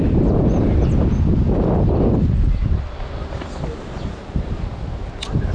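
Wind buffeting the microphone, a loud low rumble that eases off about halfway through.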